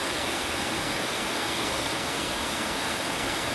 The University of Texas at Austin, Austin, TX, USA - Chilling Station No. 04
Recorded with a Marantz PMD661 and a pair of DPA 4060s.